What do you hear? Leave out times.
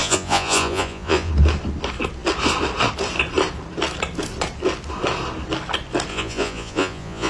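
Close-miked crackling and tearing of the red wax coating being peeled off a small round cheese: many faint, quick crackles and clicks.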